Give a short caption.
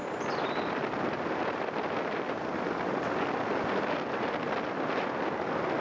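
Steady rush of road and wind noise from a car driving along a road.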